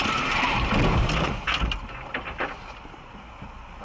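Aftermath of a car collision heard from the struck car's dashcam: crunching and a few sharp knocks and clatters in the first two seconds or so, fading away before the sound cuts off abruptly near the end.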